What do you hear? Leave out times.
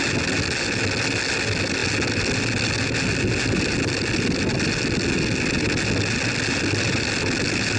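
Steady rushing of wind over the microphone of a bicycle-mounted camera, mixed with tyre and road noise as the bike rolls along a tarmac street.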